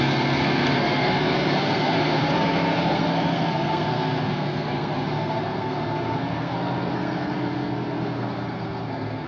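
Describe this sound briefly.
Diesel truck engine running as the truck pulls away, its sound fading steadily as it drives off into the distance.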